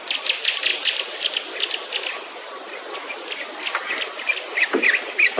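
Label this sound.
birds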